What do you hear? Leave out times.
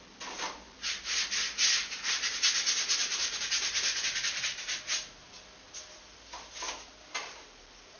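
Paintbrush scrubbing acrylic paint across a large stretched canvas.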